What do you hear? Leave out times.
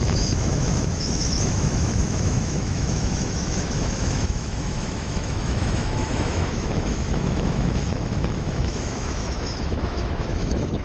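Dirt bike engine running on the move.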